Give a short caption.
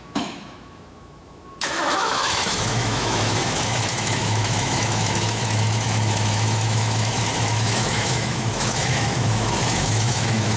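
1965 Ford Mustang K-code 289 V8 being started.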